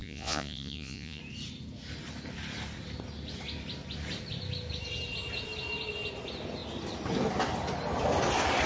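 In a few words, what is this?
cast net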